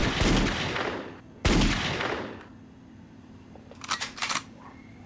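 Gunshots: a burst of shots at the start and a single loud shot about one and a half seconds in, each with a long fading tail, then three quick sharp clicks about four seconds in.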